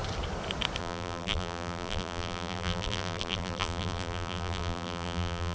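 Squirrels at a feeder: scattered small clicks and ticks of gnawing and scrabbling over a steady low rumble.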